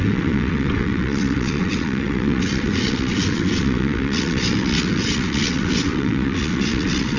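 Straight razor scraping over facial skin around the eyebrows and forehead in short strokes, a few each second, starting about a second in and coming thicker from about halfway, over a steady low hum.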